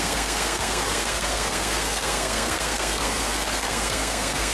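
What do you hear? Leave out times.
Steady hiss of rain falling in a bare forest.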